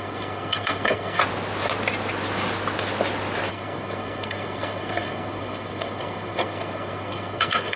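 Handheld hole punch snapping as it punches binding holes through a brown kraft strip: a quick cluster of sharp clicks about a second in, one more about two seconds in, and another cluster near the end.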